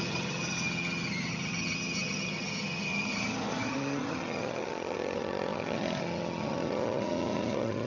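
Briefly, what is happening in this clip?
A burnout car's engine revved hard up and down several times.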